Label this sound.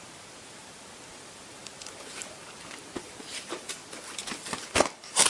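VHS case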